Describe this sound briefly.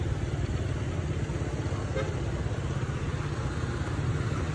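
Steady low engine and road rumble of a motorbike riding in city traffic.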